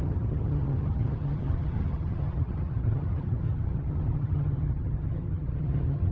sat on embankment helicopter flies over london
London, UK, 16 May 2011